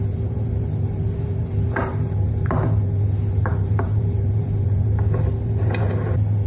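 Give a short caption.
Metal spoon clinking against a ceramic bowl as soft cheese is scooped out: a few sharp clinks.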